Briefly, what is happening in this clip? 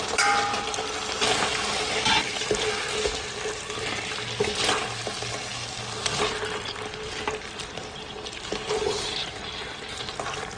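Vegetables and fusilli pasta sizzling in a hot non-stick pan while being turned with a wooden spatula, with scattered knocks and scrapes of the spatula against the pan.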